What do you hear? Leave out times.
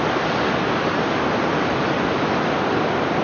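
Ocean surf breaking on a sandy beach, heard from a lookout high above it as a steady, even wash with no single wave standing out.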